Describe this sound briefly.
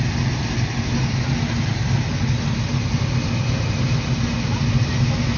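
Classic car engines idling steadily in a queue, the nearest a 1955 Chevrolet, with a low, slightly uneven hum.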